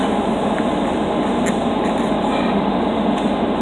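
Car air-conditioning blower running, a steady, even rush of air at constant level.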